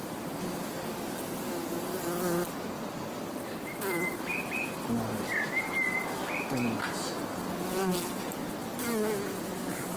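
Honeybees buzzing around their nest, several flying close past the microphone so that each buzz swells and rises and falls in pitch as it passes; the loudest pass comes about eight seconds in.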